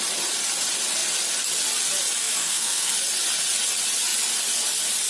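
Water sizzling and hissing steadily in a hot kadhai of ghee-roasted ragi flour, just after it was poured in.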